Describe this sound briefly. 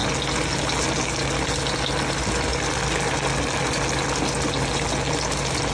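Pot of vegetable soup boiling on a gas stove: a steady bubbling hiss over a low hum, with a few faint ticks.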